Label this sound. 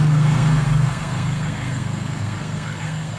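wok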